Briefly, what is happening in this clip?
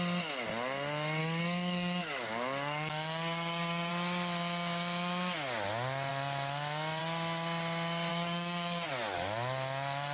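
Stihl two-stroke chainsaw ripping timber into rafters.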